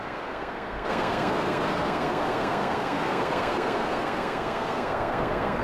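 Sea surf washing steadily on the shore, with some wind; it gets louder about a second in.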